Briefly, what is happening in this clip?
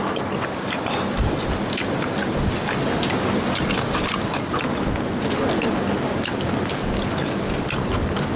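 Close-up chewing and eating sounds of a person eating with a mouth full of food, with irregular sharp little clicks and smacks throughout.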